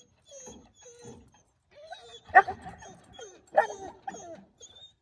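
Dog whining in high, drawn-out tones, then giving two louder short barks, each trailed by smaller whines. The owner says the dog is crying to go home.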